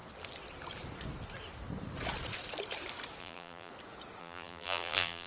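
Icy lake water sloshing and splashing around a swimmer climbing out of a hole in the ice up a metal ladder, with small splashes and drips as the body leaves the water. A louder, sharper splash comes about four and a half seconds in.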